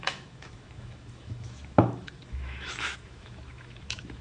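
Handling of an ice cream cup and its peeled film lid: a few light clicks and a short rustle, with one sharp knock about two seconds in as the cup is set down on a wooden table.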